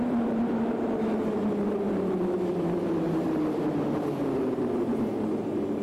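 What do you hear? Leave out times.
Moscow Metro train pulling into the station and braking: a loud rumble with a steady falling whine from its traction motors as the train slows.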